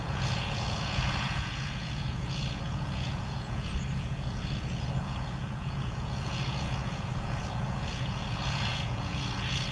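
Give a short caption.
2004 John Deere 6520L's diesel engine running steadily under load as it pulls a round baler through windrowed hay.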